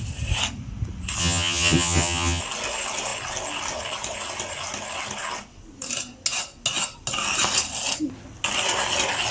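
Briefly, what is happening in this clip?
Metal spoon stirring a thick, wet cocoa mixture in an enamel bowl, scraping and clinking against the bowl with short pauses.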